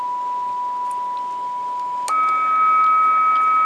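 A CB radio's speaker (Lescom LC995 V2) playing a steady test tone from an S9 test signal on AM, over background hiss. A little over two seconds in there is a click as the receiver is switched to sideband, and the sound becomes a slightly higher, louder tone with a low hum beneath it.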